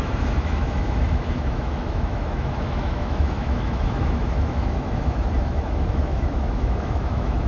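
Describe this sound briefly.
2008 Blue Bird school bus cruising at freeway speed, heard from inside the cabin.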